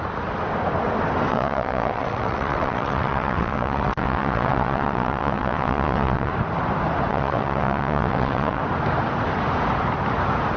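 Steady noise of road traffic passing on the Golden Gate Bridge roadway, with a brief dropout about four seconds in.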